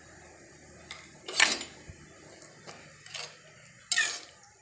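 A ladle stirring salt into thick sambar in a pot: a few short scrapes and knocks against the pot, the loudest about one and a half seconds in.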